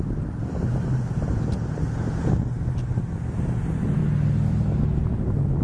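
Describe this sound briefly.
Wind buffeting the microphone.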